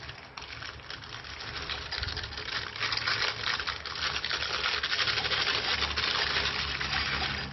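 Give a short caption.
Plastic piping bag crinkling as it is handled.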